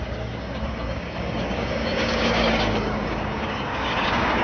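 Motor vehicles driving past along a street, engines humming steadily, with one passing close a little past the middle and another near the end.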